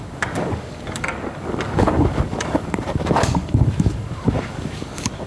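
Irregular clicks and knocks of handling at a lectern, with footsteps on the stage. The knocks are sparse at first and come thicker and louder from about one and a half seconds in.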